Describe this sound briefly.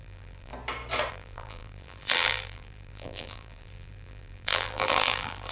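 Metal tools and parts clinking and knocking at a motorcycle's front wheel hub and brake plate, in a few separate sharp strikes.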